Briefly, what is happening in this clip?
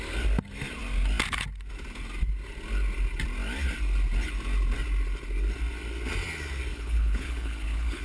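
Dirt bike engine revving up and down as it is ridden along a rough trail, heard close from a handlebar-mounted camera, over a heavy low rumble.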